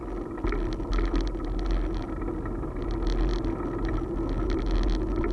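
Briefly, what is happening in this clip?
Mounted camera on a two-wheeler rolling over pavement: a steady hum and low wind rumble.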